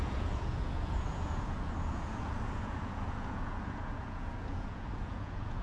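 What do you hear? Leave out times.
Town road traffic.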